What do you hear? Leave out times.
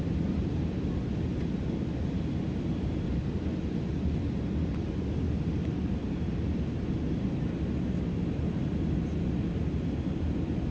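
Steady, deep cabin noise of a Boeing 747-8 climbing after takeoff, heard inside the passenger cabin: its four GEnx engines at climb power and the airflow over the fuselage, with no change in level.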